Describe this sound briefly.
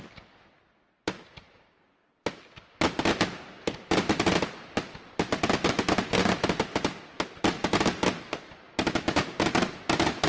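Daytime fireworks display.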